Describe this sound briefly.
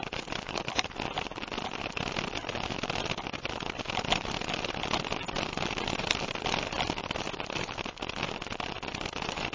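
Bicycle rolling fast over a bumpy dirt and grass track: steady tyre noise with constant rattling and knocking from the bike over the ruts.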